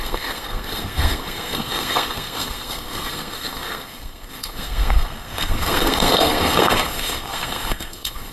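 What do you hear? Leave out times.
Backpack being handled and unpacked: fabric rustling, a zipper, and several sharp clicks of buckles or gear.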